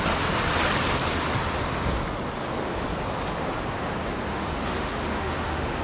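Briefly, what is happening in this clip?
Ocean surf breaking and washing close around a wading angler, a steady loud rush of water.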